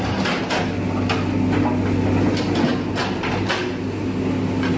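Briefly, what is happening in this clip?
Diesel engine of an excavator running with a steady drone as its steel bucket digs and scrapes through broken concrete and soil, with frequent clanks and knocks of rubble against the bucket.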